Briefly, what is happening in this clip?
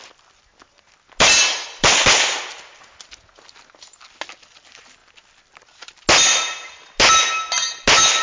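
Revolver shots fired at speed.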